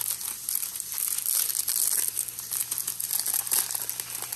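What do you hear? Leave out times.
Crinkly plastic Pokémon card packaging being torn open and handled, with irregular crackles and a few sharper snaps.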